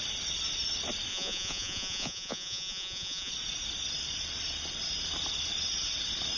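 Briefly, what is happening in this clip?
Steady, high-pitched chorus of night insects.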